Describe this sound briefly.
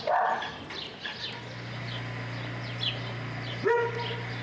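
A dog barking.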